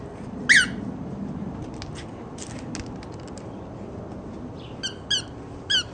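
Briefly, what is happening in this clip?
Squeaky dog toy squeaking about a dozen times at uneven intervals as a Dogo Argentino puppy bites down on it. Each squeak is short and high-pitched.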